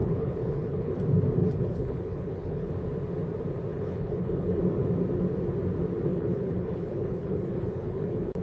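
Steady road and engine noise from inside a moving car cruising along.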